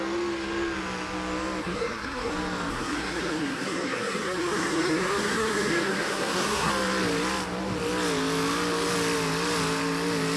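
Twin-turbocharged small-block V8 of a mini rod pulling tractor running flat out under load as it drags the weight sled, its note holding steady with a slight waver. The engine note cuts off abruptly near the end as the pull finishes.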